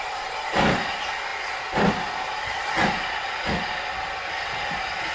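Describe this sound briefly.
Q class 0-6-0 steam locomotive No. 30541 starting away with a train.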